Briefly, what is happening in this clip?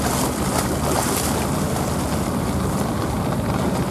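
Boat wake water washing against concrete steps at the water's edge.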